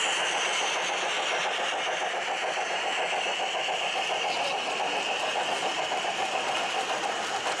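1:32-scale model freight train rolling past on the track: tank wagons and open wagons running by in a steady rumble, which takes on a quick pulsing rhythm in the second half.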